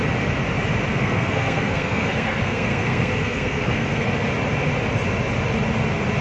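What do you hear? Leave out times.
Steady running noise inside an electric commuter train carriage, a dense rumble with a faint steady hum.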